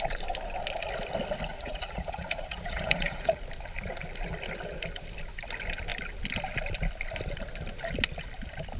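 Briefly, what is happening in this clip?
Underwater ambience picked up by a submerged waterproof camera: a muffled, steady wash of moving water, with scattered small clicks and knocks.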